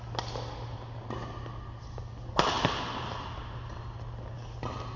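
Badminton rackets striking a shuttlecock in a rally: a few sharp hits that echo in a large hall, the loudest about two and a half seconds in, with a second hit right after it.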